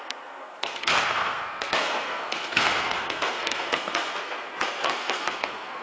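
Aerial fireworks going off in quick succession: a string of sharp bangs and reports, the loudest burst about half a second in and another about two and a half seconds in, each followed by a dense hissing crackle.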